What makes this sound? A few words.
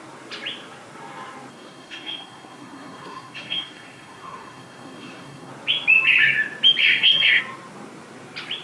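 songbird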